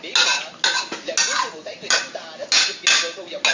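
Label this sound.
sipping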